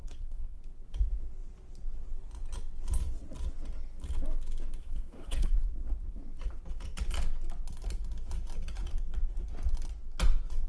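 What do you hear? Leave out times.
Irregular clicks, taps and rustles of sleeved power-supply cables and their plastic connectors being handled and plugged in.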